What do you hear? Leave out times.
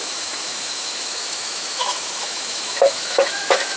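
Rural outdoor ambience: insects droning steadily at a high pitch.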